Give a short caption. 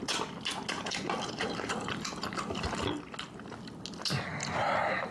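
Close-up eating sounds: chewing and gnawing meat off a braised pork backbone, with many short, sharp, wet clicks of mouth and teeth.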